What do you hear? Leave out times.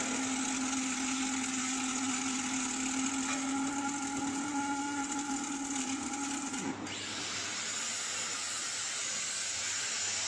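Automatic circumferential seam welder welding around a rotating air-pressure tank: a steady hum with the hiss of the welding arc.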